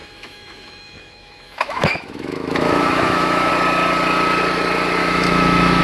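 Honda EX1000 portable generator being started: a couple of sharp pulls about one and a half seconds in, then the small engine catches and settles into a steady run.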